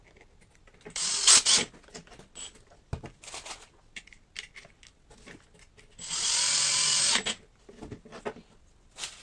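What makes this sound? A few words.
cordless drill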